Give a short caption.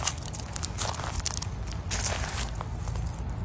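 Footsteps crunching on dry leaf litter and sandy ground, irregular scattered crackles, over a steady low rumble.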